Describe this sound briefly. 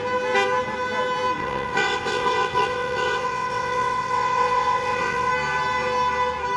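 A convoy of taxis honking in protest: many car horns sounding together in a steady, overlapping din.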